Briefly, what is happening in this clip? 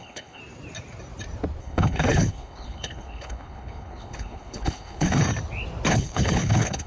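Metal camping tools clinking and knocking in scattered clusters as they are taken from a tool roll and set on a plastic storage box lid.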